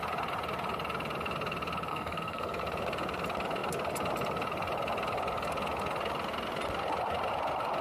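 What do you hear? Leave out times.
7¼-inch gauge live steam 0-4-0 dock tank locomotive, a Southampton Docks shunter, running along the track under steam, heard close up from just behind its cab.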